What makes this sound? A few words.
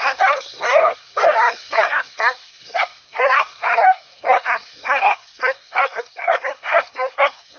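dog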